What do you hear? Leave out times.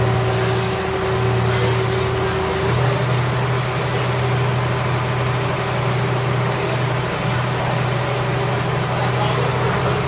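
Water bus engine droning steadily, heard inside the passenger cabin, with a low hum under a higher steady tone.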